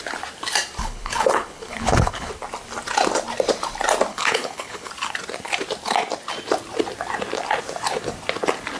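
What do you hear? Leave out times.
A dog crunching and chewing a treat.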